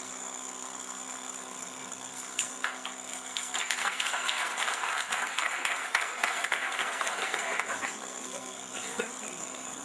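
Audience applauding for about four seconds, starting about three and a half seconds in, over a steady electrical mains hum that runs throughout.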